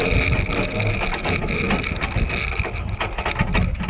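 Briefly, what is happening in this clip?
Metal pony cart rolling over rough dirt behind a miniature pony, its frame and shafts rattling and clicking, over a steady low rumble.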